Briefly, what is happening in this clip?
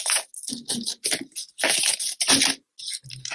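Clear plastic binder pocket and polymer banknotes rustling and crinkling in irregular bursts as notes are pulled out and leafed through by hand.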